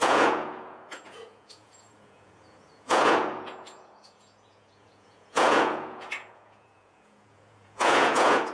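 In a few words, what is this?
gunshot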